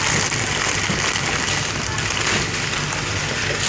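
Plastic instant-noodle packets rustling and crinkling lightly in the hand as they are taken off a shelf, in short scattered crackles over a low steady background hum.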